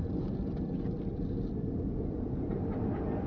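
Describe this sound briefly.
Steady rumble and hiss of a Boeing 767 airliner cabin, with no engine run-up or speech.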